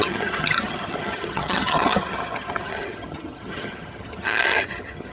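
Scattered clicks and rattles, with a loud cluster of them about two seconds in, then a short breathy rush of noise near the end.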